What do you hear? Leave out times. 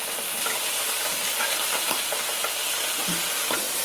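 Yellowbelly flounder frying in a pan.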